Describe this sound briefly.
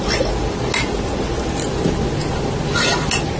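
Iron bench vise being screwed tight onto an iron bar: its steel handle bar clinks and clicks against the vise as it is turned.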